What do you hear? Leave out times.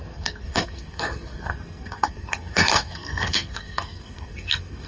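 Cardboard blind box being handled and opened by hand: a string of short clicks, taps and rustles from the card stock and its flaps.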